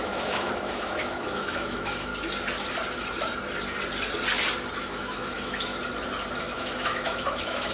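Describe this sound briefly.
Steady watery rushing noise with a faint high steady hum under it and a few light clicks.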